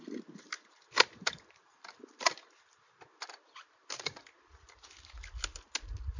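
Long-handled loppers cutting small branches from a tree: several sharp snips and snaps spread out over the seconds, with leaves and twigs rustling. A low rumble comes in during the second half.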